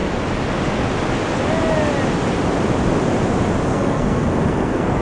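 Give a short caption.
Ocean surf breaking on the beach: a steady, even rush of waves.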